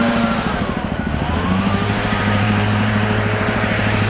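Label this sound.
spreader engine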